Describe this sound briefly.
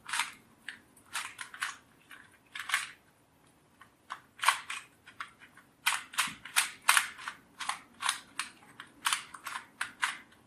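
A plastic 2x2 speed cube being turned quickly by hand.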